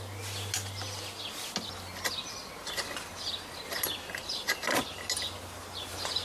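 Allen key working the exhaust bolts on a 50cc two-stroke mini bike's cylinder, making a handful of light metallic clicks and ticks, the loudest about two-thirds of the way through. Birds chirp faintly in the background.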